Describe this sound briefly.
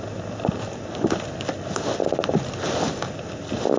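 Footsteps of a person walking through dry grass and forest ground.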